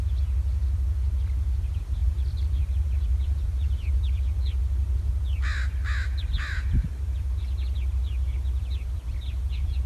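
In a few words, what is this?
crow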